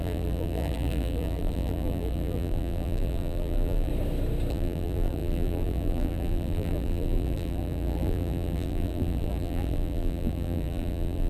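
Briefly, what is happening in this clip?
City bus engine idling steadily, heard from inside the passenger cabin as an even low drone with a constant hum.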